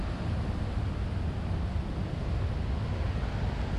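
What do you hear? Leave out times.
Steady rushing of a waterfall pouring over rock ledges into a pool.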